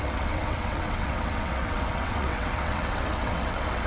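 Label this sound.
diesel engine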